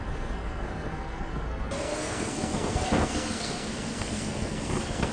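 Continuous city street and traffic noise, a loud steady rumble and hiss. The sound changes abruptly about two seconds in, where the recording is spliced, and faint short sliding tones run through the rest.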